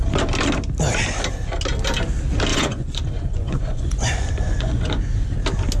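Heavy steel recovery chain clinking and scraping as it is fed and wrapped around a semi trailer's spring shackle, irregular metal-on-metal rattles, over a steady low rumble.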